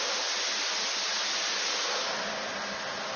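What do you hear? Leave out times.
Aluminium die-casting cell running, a steady machinery hum under a constant hiss.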